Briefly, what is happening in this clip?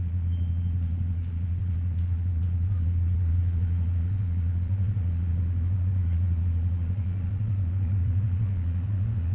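Steady low engine rumble of the approaching park railway train, slowly growing louder, with a few faint bird chirps.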